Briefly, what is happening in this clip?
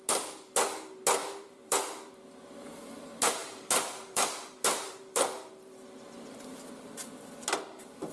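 Steel chipping hammer striking the fresh welds on a steel patch plate in a riding-mower deck.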